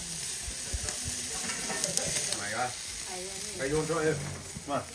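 Sausages and chicken sizzling on a charcoal barbecue grill, a steady hiss, with people talking faintly in the background for the last few seconds.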